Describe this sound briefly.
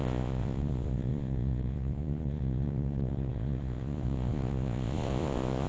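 Loud, steady rushing roar with a deep rumble from a jet airliner's engines, the Airbus A320's IAE V2500 turbofans, heard at a distance across the airfield with wind on the microphone.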